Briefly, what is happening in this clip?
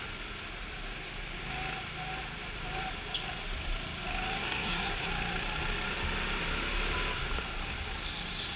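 Go-kart engines running at race speed, heard on board a kart, their pitch rising and falling with the throttle through the corners. A few short sharp knocks.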